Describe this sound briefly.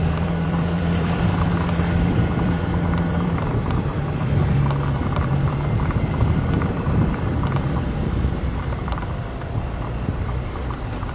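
Motor scooter engine running under steady wind and road noise.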